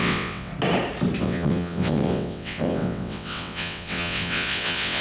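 Plastic compound tubs and a putty knife being handled on a wooden floor: a sharp knock at the start, then a string of lighter knocks and taps over the next three seconds, then soft rustling near the end.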